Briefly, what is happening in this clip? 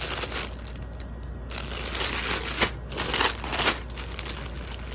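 Clear plastic clothing packets crinkling and rustling as they are handled and shifted, in irregular bursts.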